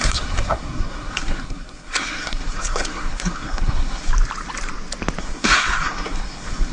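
Scattered light knocks and clicks of a paddle and fishing tackle being handled aboard a kayak, with light water sloshing against the hull a couple of times.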